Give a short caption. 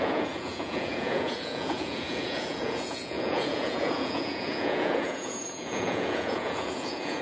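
Union Pacific double-stack intermodal freight train's container cars rolling past at speed.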